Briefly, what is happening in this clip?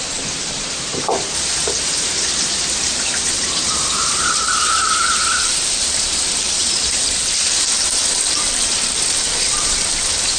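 Cooking sounds: scattered light clicks and taps.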